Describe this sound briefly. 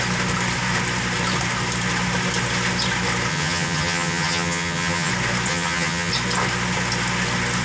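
Saltwater aquarium's pump running with a steady low hum, and water flowing and bubbling through the tank, with scattered small ticks.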